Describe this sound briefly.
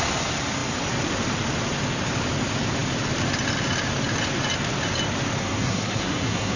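Fire engine's engine running steadily.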